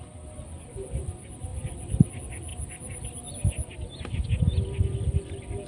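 Open-field ambience: small birds chirping over a steady high insect drone, with wind buffeting the microphone.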